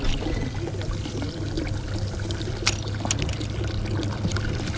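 Water lapping and trickling against the side of a small boat, with a few sharp clicks around the middle.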